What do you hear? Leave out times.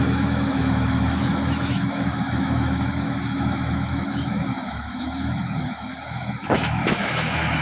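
Sonalika DI-50 RX tractor's diesel engine running steadily under load while pulling a rotary tiller through flooded paddy mud. It is somewhat softer in the latter half.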